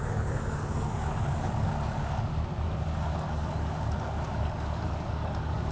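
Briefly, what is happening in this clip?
Combine harvester's engine running steadily as it harvests.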